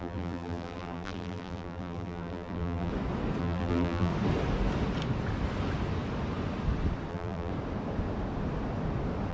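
Ocean surf washing against a rock shelf, with wind buffeting the microphone; the wash grows a little louder about two and a half seconds in.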